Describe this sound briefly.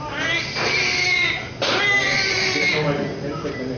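Newborn baby crying just after birth.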